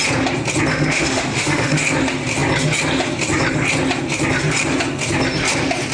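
Multi-station cold-forging bolt former running at production speed, making double-end studs. A steady machine hum lies under a fast, rhythmic metallic clatter of the transfer fingers and dies striking.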